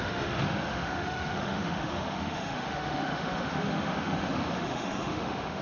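Hydraulic pump and electric motor of a vertical waste baler running steadily during a pressing cycle.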